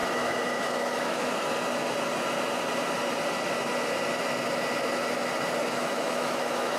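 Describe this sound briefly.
Hair dryer running steadily on one setting, blowing hot air to melt crayons glued to a canvas. It makes an even rush of air with a steady hum.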